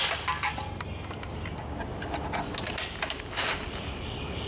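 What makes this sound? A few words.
air rifle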